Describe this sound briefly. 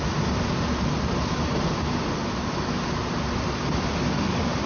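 Greater Anglia Class 745 Stadler FLIRT electric multiple unit arriving at the platform, with a steady low rumble of its running gear and traction equipment.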